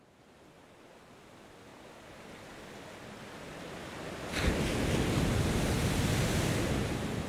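A rushing noise swells up out of silence and grows steadily louder. A sharp hit comes about four seconds in, and the noise eases off near the end.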